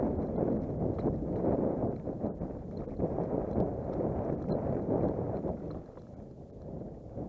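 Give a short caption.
Wind buffeting a helmet-mounted camera's microphone and the rattle of a downhill mountain bike over a rocky trail, rising and falling with speed and with a few sharp knocks.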